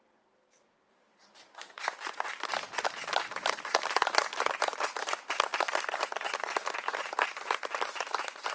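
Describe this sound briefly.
The last notes of a harp dying away.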